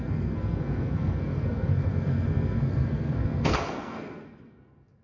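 A single pistol shot from a SCCY handgun about three and a half seconds in: one sharp crack that echoes off the indoor range and dies away over about a second. Before the shot a steady loud rushing noise runs underneath, fading out with the echo.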